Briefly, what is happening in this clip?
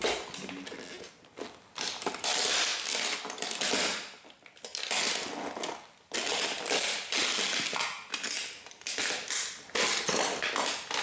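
Bugatti model toy car crunching and cracking under the thick rubber soles of Dr. Martens Jadon platform boots, a dense run of snaps, crackles and scraping as the boots grind and stomp it into pieces.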